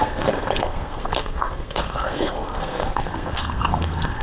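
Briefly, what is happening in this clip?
Close-up eating sounds of a person chewing mouthfuls of tandoori roti and mutton curry eaten by hand: wet chewing with an irregular stream of sharp mouth clicks.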